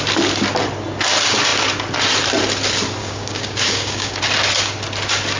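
Tissue paper rustling and crinkling as it is handled and folded over a wrapped shoe in a cardboard shoebox, in uneven bursts, loudest about one and a half seconds in.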